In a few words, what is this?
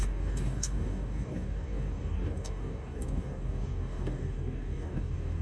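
truck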